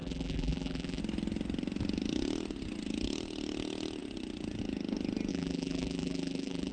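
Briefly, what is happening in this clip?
Engine of an ESM T-28 radio-controlled model plane idling steadily as the plane taxis on the ground after landing, its pitch wavering slightly up and down a couple of times.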